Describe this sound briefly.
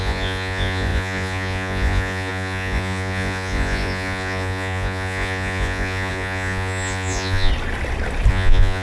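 Steady babbling of a stream, with a few short, falling bird calls now and then.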